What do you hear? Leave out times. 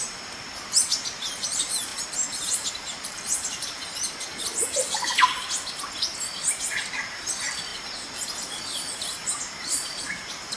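Birds chirping and calling in a busy chorus over a steady high buzz.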